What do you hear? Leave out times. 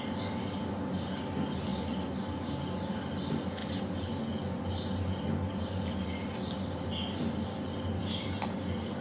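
Scissors snipping through thin white card in a handful of short cuts, over a steady low hum and a continuous high, pulsing chirp in the background.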